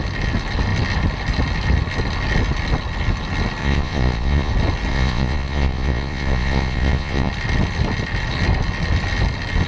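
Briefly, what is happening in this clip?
Steady rush of wind over a bicycle-mounted camera's microphone, mixed with the hum of track-bike tyres on a wooden velodrome surface at about 24 mph.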